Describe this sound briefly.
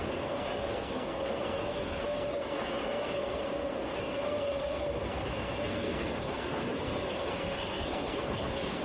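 Loud freight train rolling past at speed, its steel wheels clacking on the rails, with a steady whine running underneath.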